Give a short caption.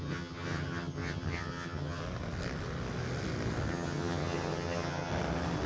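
Minibike engines revving hard as a pack races on a dirt track, heard from the rider's own bike with wind buffeting the microphone; the nearest engine's pitch keeps rising and falling as the rider works the throttle and gears.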